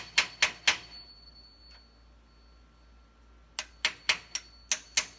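Small hammer striking an aluminum punch in quick, even taps, about four a second, driving the gland of a skid steer's hydraulic lift cylinder down into the barrel to expose its snap ring. The tapping stops about half a second in and starts again about three and a half seconds in.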